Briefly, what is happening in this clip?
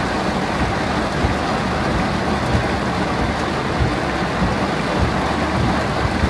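Torrential cloudburst rain falling hard on a car's roof and windshield, heard from inside the cabin as a steady, dense hiss.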